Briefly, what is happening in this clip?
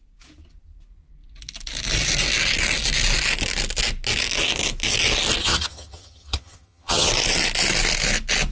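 Velcro (hook-and-loop) patches and strips being peeled apart by hand, ripping one after another. Several short rips come first.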